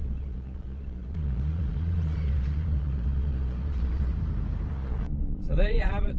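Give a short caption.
A four-wheel drive's engine running as it tows a caravan away, its note shifting up and down several times as the revs change.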